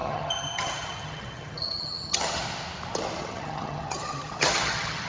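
A badminton rally: rackets strike the shuttlecock with sharp cracks, about six hits, the loudest near the end, each echoing in a large sports hall. Short high squeaks of court shoes on the floor come in between the hits.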